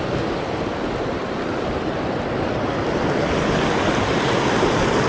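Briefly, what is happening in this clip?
Fast mountain river rushing over rocks.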